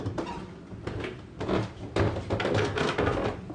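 Footsteps thudding down stairs and along a floor: a run of irregular knocks, with a louder thump near the end.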